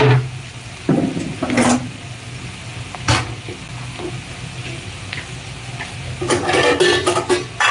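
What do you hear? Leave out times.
Metal kitchen utensils and pots clinking and knocking in short, scattered clatters.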